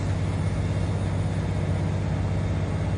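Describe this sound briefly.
Scania OmniCity L94 bus running on the road, heard from inside the passenger saloon: a steady low drone from its 9-litre five-cylinder diesel engine mixed with road and body noise. A faint high whine slowly drops in pitch.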